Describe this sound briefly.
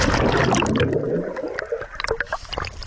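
Sea water rushing and splashing loudly around a diver breaking the surface, starting suddenly.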